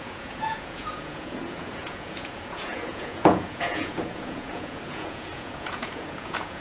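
Cable connectors and leads handled and plugged together on a desk: scattered light clicks and taps, with one louder knock about halfway through.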